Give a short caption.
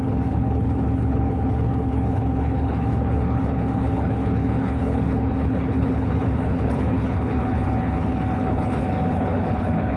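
IVECO Cursor 8 six-cylinder diesel engine of an Irisbus Citelis 18 articulated bus running steadily, with a faint whine that drifts slowly up and down in pitch.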